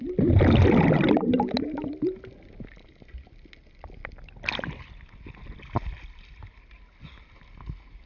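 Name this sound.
water splashing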